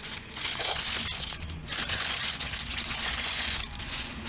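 Crinkling of the plastic wrapping on a packaged Santoku kitchen knife as it is handled and moved, loudest for a couple of seconds starting about one and a half seconds in.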